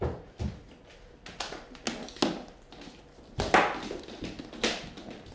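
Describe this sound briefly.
Irregular footsteps, knocks and scuffs as a person stumbles along a hallway, hand pressing and bumping against the wall.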